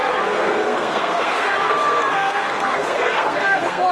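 Arena crowd of many voices shouting and calling out at once, no single speaker standing out.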